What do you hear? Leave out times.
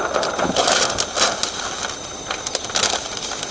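Plastic window tint film being handled and pressed onto wet glass.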